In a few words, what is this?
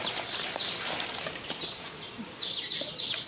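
bird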